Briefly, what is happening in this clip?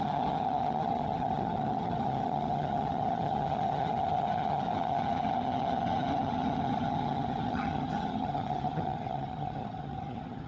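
Qatar metro train running between stations, heard inside the passenger car.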